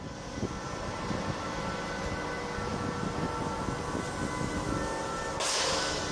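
Stationary Alstom TGV Duplex power car idling at the platform: a steady hum with faint steady tones from its running equipment. About five and a half seconds in, a sudden hiss rises and dies away over about a second.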